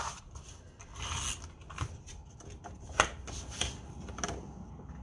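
Paper and cardstock rubbing and rustling in the hands as adhesive is run along a strip of patterned paper and the strip is picked up and turned over, in a few short scrapes with one sharp tap a little past three seconds in.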